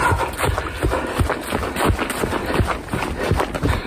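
A runner's footsteps on a dirt trail, a steady rhythm of about three strides a second.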